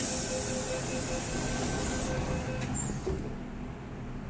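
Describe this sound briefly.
MTR M-train (Metro-Cammell electric multiple unit) heard from inside the car as it leaves the platform.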